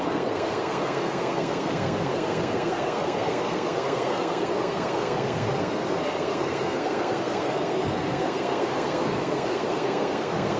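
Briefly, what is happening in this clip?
Rows of cam and dobby water jet looms running together in a large weaving shed: a loud, steady, dense mechanical din in which no single beat stands out.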